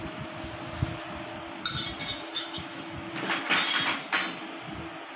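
Small metal pieces clinking and jingling in two short clusters, about one and a half seconds in and again about three and a half seconds in, over a steady fan hum.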